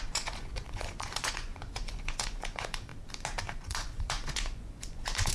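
Plastic packet of fishing hooks crinkling and crackling as fingers work open its flap, with a sharper crackle near the end.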